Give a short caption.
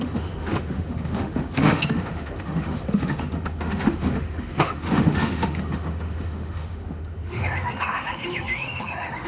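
Theme-park ride vehicle running, heard from on board: a steady low hum under frequent irregular clacks, knocks and squeals.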